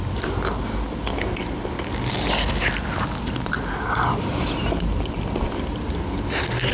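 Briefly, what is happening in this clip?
Close-miked sounds of eating yogurt from a metal teaspoon: wet mouth sounds and swallowing.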